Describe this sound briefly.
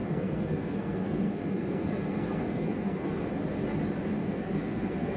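Steady hum and rush of indoor air conditioning or ventilation, unchanging throughout.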